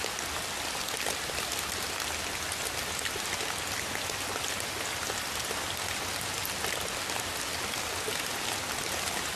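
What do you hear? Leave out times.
Steady rain falling on a surface: an even hiss with many separate drops ticking through it.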